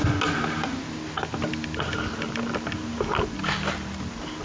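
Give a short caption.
Handling noise: scattered faint clicks and small knocks, about half a dozen, over a low steady hum.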